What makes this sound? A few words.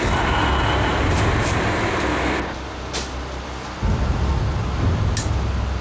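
ratchet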